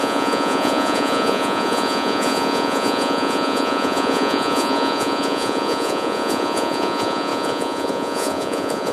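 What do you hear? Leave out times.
O gauge three-rail model freight train, a long string of coal hopper cars with a diesel locomotive, running past on the track: a steady rumble of wheels on rails with a hum, getting slowly quieter.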